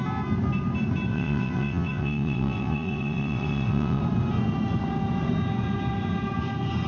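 Engines of a column of cruiser motorcycles rumbling steadily as they ride past in a procession. Steady high tones sound over the rumble, pulsing a few times a second early on and changing pitch about halfway through.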